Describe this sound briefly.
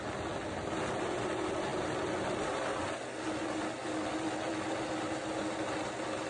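Countertop blender motor running steadily as it blends a thick quinoa pancake batter.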